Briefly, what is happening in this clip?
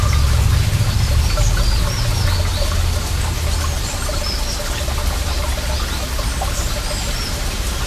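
Small mountain stream trickling over rocks, under a steady low rumble. Birds chirp throughout.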